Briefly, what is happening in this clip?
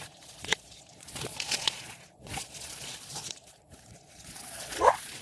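Hands squeezing and kneading glossy slime full of foam beads: wet squishing and crackling in uneven bursts, with sharp pops of trapped air.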